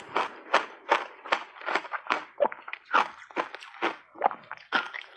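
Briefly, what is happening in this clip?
Crunchy snow-white block ice being chewed close to a clip-on microphone.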